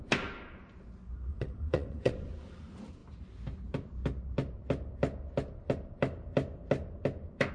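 A hammer tapping Detroit 6-71 cylinder liners down into the engine block to seat them fully. A few scattered strikes come first, then a steady run of about three taps a second.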